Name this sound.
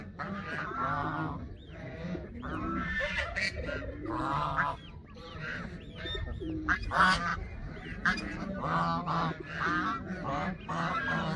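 goose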